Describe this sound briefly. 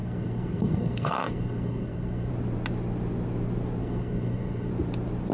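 Books being handled on a library shelf.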